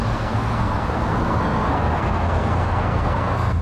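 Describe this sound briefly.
Road traffic noise: a steady rush of passing vehicles and air over a low hum.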